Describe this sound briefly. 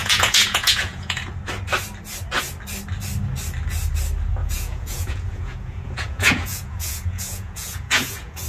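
Aerosol spray-paint can hissing in bursts.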